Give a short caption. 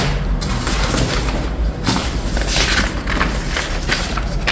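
Paper rustling and crinkling as a printed manual's pages are flipped and a large folded instruction sheet is unfolded, with scattered light handling clicks and taps.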